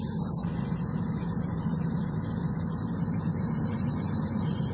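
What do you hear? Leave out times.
Steady drone of a light aircraft's engine in cruise, heard from the cockpit as an even hum with no change in pitch.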